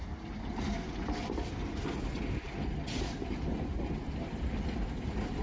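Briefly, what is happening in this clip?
Tram running on its rails.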